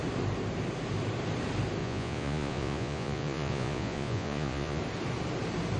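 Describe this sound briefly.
Steady rush of wind on the microphone and water washing along the hull of a motor yacht under way, with a low steady drone underneath.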